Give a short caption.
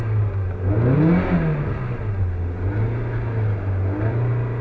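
Mazda Miata NB's four-cylinder engine, heard from inside the cabin, revving up and down in repeated swings as the car is driven hard.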